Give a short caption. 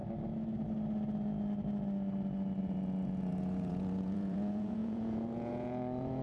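Motorcycle engine on a backroad ride.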